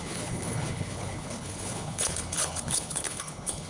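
Hair-cutting scissors snipping through short hair: a quick run of about ten snips, starting about halfway through.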